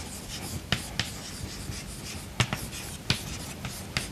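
Chalk writing on a chalkboard, faint scratchy strokes with about five sharp taps as the chalk meets the board.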